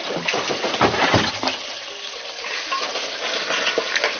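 Knocks and clinks of a metal cooking pot being handled, then goat meat and tomatoes sizzling in the pot as they are stirred.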